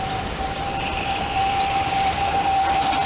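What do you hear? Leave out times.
Accucraft IDA 2-4-0 live steam locomotive approaching on gauge 1 track.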